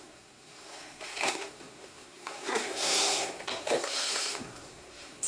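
Handling noise: fabric rustling and rubbing, broken by a few sharp clicks and knocks, loudest in the middle.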